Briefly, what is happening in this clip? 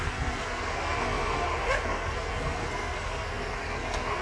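Two SNCF BB 67400 diesel-electric locomotives in multiple unit, idling at a standstill with a steady low engine hum. A few brief sharp sounds stand out over it.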